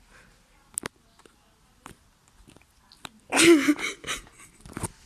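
Scattered light clicks and taps, then a short, loud, breathy burst of a child's voice a little past halfway, with a wavering pitch and no clear words, followed by a few more taps.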